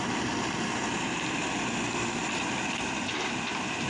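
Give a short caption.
JCB 3DX backhoe loader's diesel engine running steadily while the backhoe digs soil and swings to dump it into a tipper truck, with a few brief knocks from the bucket and arm.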